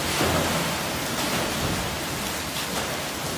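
The paddle steamer Maid of the Loch's port paddle wheel turning astern, its floats churning water and throwing spray inside the paddle box. The result is a steady, dense rush of splashing water.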